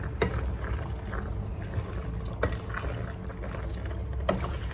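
A wooden spoon stirring thick creamy penne pasta with chicken in a stainless steel pot, giving soft wet stirring sounds and three light knocks of the spoon against the pot.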